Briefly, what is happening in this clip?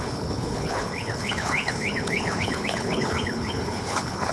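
Footsteps on a dirt path over a steady, high insect drone.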